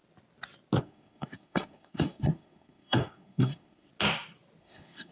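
Light, scattered taps and clicks of trading cards being handled and set down on a table, about ten separate ticks over a few seconds, one a little louder near the end.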